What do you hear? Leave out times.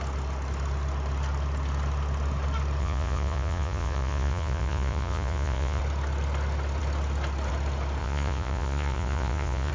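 Caterpillar D2 crawler tractor's four-cylinder diesel engine running steadily with a deep, even hum as the crawler drives along.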